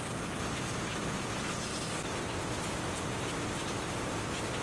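Stiff insulation paper being cut and pushed into the slots of a generator stator: several soft rustles and scrapes of paper over a steady hiss.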